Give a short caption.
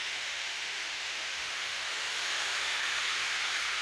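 Model trains running on the layout.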